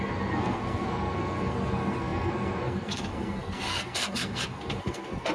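Cordless drill/driver running a bolt into a 3D-printed plastic part: a low steady whir with rasping, then several sharp clicks and scrapes from about three seconds in.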